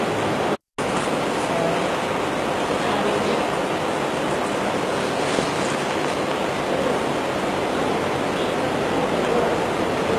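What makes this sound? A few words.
background noise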